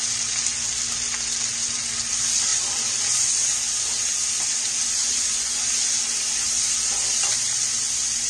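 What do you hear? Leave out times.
Chopped onions frying in hot butter and oil in a stainless steel pan: a steady sizzle.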